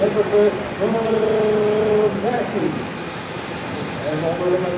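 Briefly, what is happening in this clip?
A voice talking indistinctly, quieter than the commentary, with no clear words.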